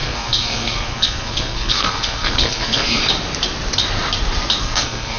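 Motorcycle turn-signal flasher relay clicking on and off in time with the flashing LED blinkers: short sharp ticks at an even pace, about three a second.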